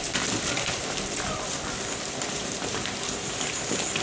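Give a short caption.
A crowd of vultures feeding and squabbling over a carcass: a steady crackling and rustling of wings and bodies, with scattered sharp clicks.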